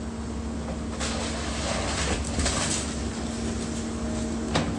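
Excavator's diesel engine running at a working pace with a steady hum, a stretch of rattling debris noise from about one to three seconds in, and a single sharp knock near the end.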